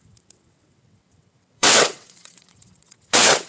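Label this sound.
rifle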